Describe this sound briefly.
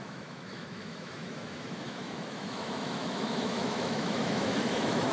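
Sea surf breaking and washing up a sandy beach.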